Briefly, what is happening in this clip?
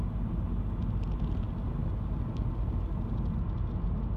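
Inside a 2011 Subaru Impreza cruising at a steady 55 mph, its engine at about 2,000 rpm: a steady low rumble of engine and road noise in the cabin. A few faint clicks come through.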